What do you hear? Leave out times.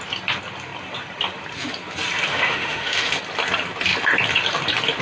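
Prawn vadas (rice-batter fritters) deep-frying in hot oil in a kadai.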